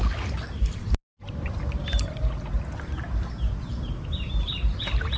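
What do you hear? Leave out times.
Water splashing and sloshing with irregular strokes as someone moves through a flooded, muddy creek, over a low rumble.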